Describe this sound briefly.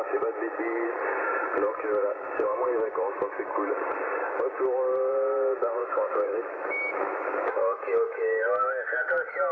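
Single-sideband (USB) voice of a distant CB station received on a Yaesu FT-450 transceiver at 27.275 MHz and heard through its speaker. The speech is continuous, narrow-band and tinny, over steady background hiss.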